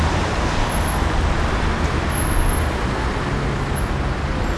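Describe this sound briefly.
Steady road noise of a car travelling at highway speed, heard from inside the car: a low rumble from the tyres and engine with a hiss above it.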